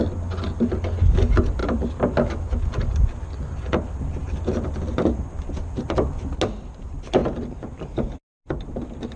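Irregular clicks, taps and knocks of metal and plastic parts being handled and fitted inside a car's rear door panel while the outside door handle and its linkage are installed, the sharpest knock near the end.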